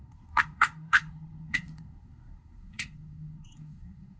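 A liquid-filled latex balloon squeezed by hand, giving about five short, sharp squirting spurts as glue-like liquid is forced out of its neck, spaced unevenly over the first three seconds.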